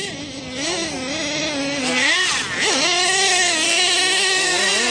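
Small two-stroke engine of a radio-controlled monster truck running hard, its pitch rising and falling as it is throttled up and down, with a quick sharp rev about halfway through.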